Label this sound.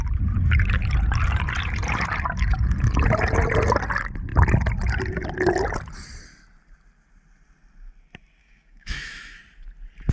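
water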